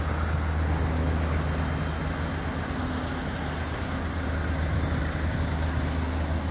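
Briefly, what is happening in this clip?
Steady low hum of road traffic at a railway level crossing, with cars waiting and idling.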